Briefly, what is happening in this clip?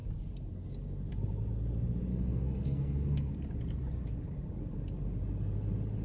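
Car cabin noise from the moving car: a steady low engine and road rumble.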